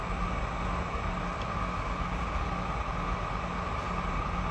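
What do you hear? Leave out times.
Steady room noise, a low hum with a hiss over it, holding level throughout. No speech.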